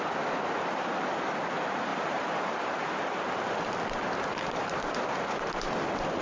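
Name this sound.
tinder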